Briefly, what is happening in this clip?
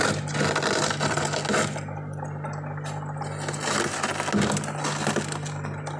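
Fingers scraping and breaking off thick freezer frost.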